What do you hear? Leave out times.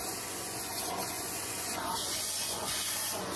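Numatic Henry canister vacuum cleaner running, a steady airy hiss of suction through the hose and wand, rising in brief surges a few times.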